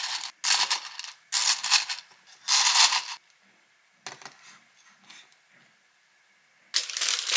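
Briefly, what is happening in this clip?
Packaging being handled: several bursts of crinkling and rustling, like plastic wrappers and paper, with small clicks and taps in between.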